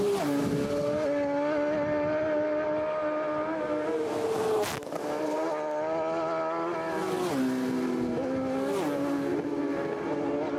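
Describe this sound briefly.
Road-racing motorcycles passing flat out one after another, about five in all, each engine note dropping sharply in pitch as the bike goes by, with the next bikes still audible between passes.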